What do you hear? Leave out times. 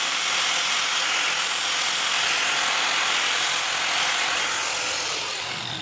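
Angle grinder with an abrasive disc running against the steel of a sickle blade being shaped into a karambit, a continuous grinding hiss.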